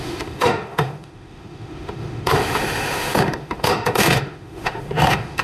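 Piano-key buttons of a Mattel Aquarius Data Recorder cassette deck being pressed: a string of sharp mechanical clicks and clunks, about eight of them, with a brief stretch of faint steady noise near the middle.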